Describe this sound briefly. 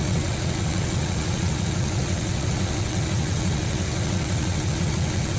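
An engine idling steadily and evenly, with a fine, rapid firing rhythm.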